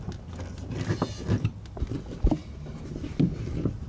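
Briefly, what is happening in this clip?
Hands handling and fitting a fuel pump access cover and a felt floor insulation pad back into place.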